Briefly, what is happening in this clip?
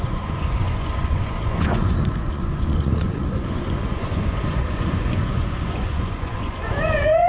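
Steady wind rumble on the microphone and road noise from a bicycle riding along a paved road, with a few sharp clicks.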